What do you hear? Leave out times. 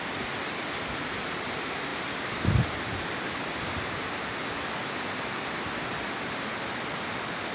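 Steady rush of river water pouring over a weir.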